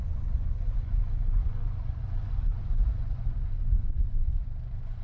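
Loud, uneven low rumble of wind buffeting the microphone, over the drone of a light aircraft's engine, a Czech Sport Aircraft PS-28 Cruiser's Rotax 912, on approach to land.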